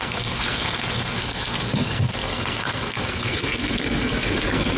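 Breaded fish fillets shallow-frying in hot oil in a pan: a steady sizzle full of small crackles, with two low knocks about two seconds in.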